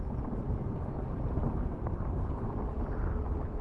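Mountain bike rolling fast down a wet dirt trail: steady rumble of tyres and bike over the ground, with wind buffeting the action-camera microphone.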